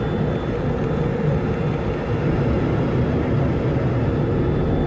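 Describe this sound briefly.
Steady jet noise heard from inside a fighter's cockpit in flight: engine and airflow rush over the canopy, continuous and unbroken.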